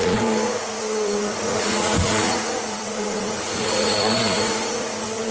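Bissell upright vacuum cleaner running on carpet: a steady motor hum with rushing air, swelling and easing a little as it is pushed back and forth. A single low thump comes about two seconds in.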